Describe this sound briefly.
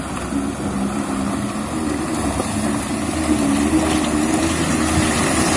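Niva 4x4 engine revving and pulling as the car drives through a shallow river breaking thin ice.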